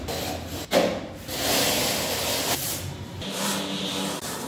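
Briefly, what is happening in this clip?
Gypsum board strips being trimmed flush by hand: a rough scraping along the board edges in stretches.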